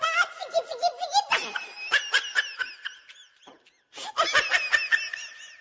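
High-pitched laughter in quick repeated bursts, breaking off for a moment a little past the middle and then starting up again.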